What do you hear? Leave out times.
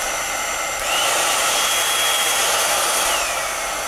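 Imitation Revlon One-Step hot-air dryer brush running and switched between speeds.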